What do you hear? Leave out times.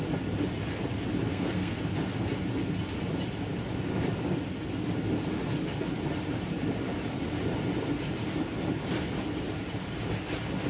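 A train running along the track: a steady low rumble with a few faint clicks now and then.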